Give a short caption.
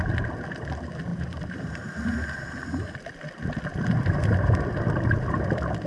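Underwater sound of scuba diving.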